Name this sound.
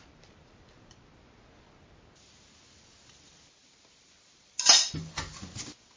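aluminium struts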